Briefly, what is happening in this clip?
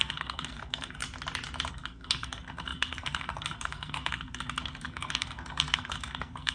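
Continuous fast typing on a Bear65 V1 custom mechanical keyboard with lubed-and-filmed Marshmallow switches, a polycarbonate plate, Durock stabilizers and GMK Shoko keycaps: a dense, even stream of keystrokes with no pauses.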